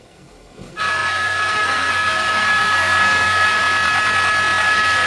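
Air traffic control radio static: a steady hissing rush with two steady high whistle tones, switching on abruptly about half a second in, as a transmission opens.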